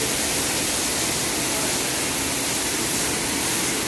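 Steady, even rushing noise with no distinct events, the background roar of a cattle shed.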